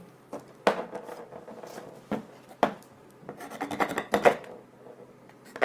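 A cheap multi-tool's blade scraping and rasping at the edge of a plastic DVD-R disc, with a few sharp clicks as the tool and disc are handled. The blade does not cut through the disc.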